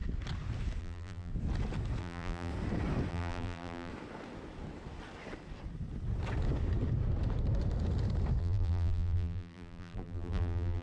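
Wind buffeting an action camera's microphone at skiing speed, over the hiss of skis cutting through deep powder snow. It rises and falls in several surges.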